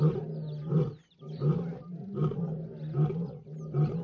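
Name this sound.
lion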